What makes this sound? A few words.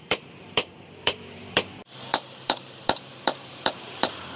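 hammer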